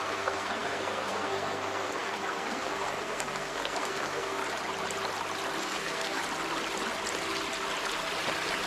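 Stream water flowing, a steady rushing hiss.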